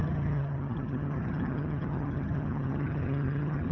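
Motorcycle tricycle's engine running as it passes and pulls away: a steady low hum, loudest at the start.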